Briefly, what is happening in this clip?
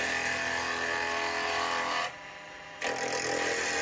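Wood lathe spinning a small bark-covered blank at about 2,500 rpm while a spindle gouge cuts it between centres, roughing the bark away: a loud, continuous cutting noise.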